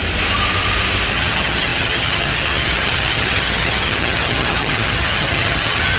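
Steady outdoor background noise: an even hiss over a low hum, with a few brief faint high tones about half a second in, past the middle, and near the end.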